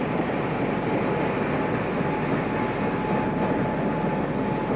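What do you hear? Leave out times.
Steady rumble of a train of coaches running past on the rails, with a faint high steady whine throughout.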